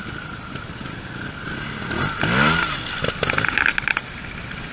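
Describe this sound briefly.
Trials motorcycle engine running at low revs while the bike climbs over rocks and roots.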